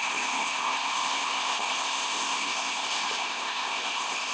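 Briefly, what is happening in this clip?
Large sawmill band saw running with a steady whine and hiss as a wooden plank is fed through its blade.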